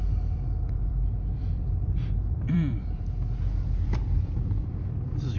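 Steady low road rumble heard inside the cabin of a car cruising slowly, tyres and engine droning together. A man clears his throat about halfway through, and a single click follows a second later.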